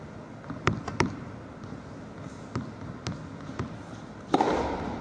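A few sharp, echoing taps of a tennis ball bouncing on an indoor carpet court, then near the end a sudden louder burst with a voice in it.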